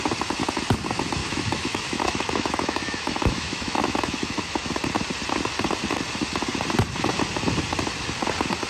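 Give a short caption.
Fireworks going off: a dense, unbroken crackle of many small rapid reports, with occasional louder bangs among them.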